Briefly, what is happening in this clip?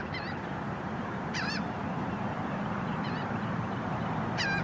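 Birds calling in short, sharp, falling cries over a steady background wash.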